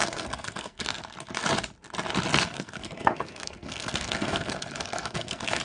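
Thin clear plastic bag crinkling and rustling as a plastic model kit runner is handled inside it and pulled out.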